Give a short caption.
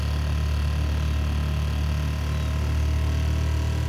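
Dinghy's outboard motor running steadily under way, a low, even drone that holds without change.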